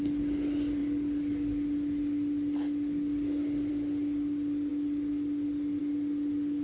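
A steady hum held at one pitch, unchanging throughout, with a faint click about two and a half seconds in.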